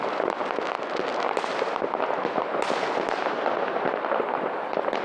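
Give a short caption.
Fireworks and firecrackers going off in a dense, continuous run of bangs and crackling.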